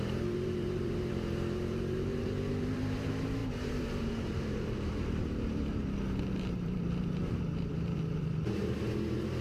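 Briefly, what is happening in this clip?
Dirt-track stock car's V8 engine, heard from inside the cockpit under racing load. It rises and falls in pitch as the car repeatedly accelerates and lifts off.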